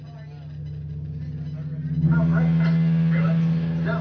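Steady low electrical hum from switched-on stage amplification, with voices talking in the background. About two seconds in, the hum and the overall sound get much louder.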